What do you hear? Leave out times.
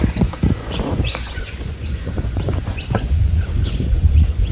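Wild birds chirping and calling, many short quick chirps, faint over a low rumble.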